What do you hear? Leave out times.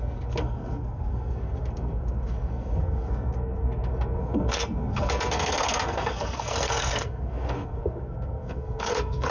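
Hand tools working on a 4L60E transmission from underneath: clusters of rapid clicks and metal clinks, some of them ringing briefly.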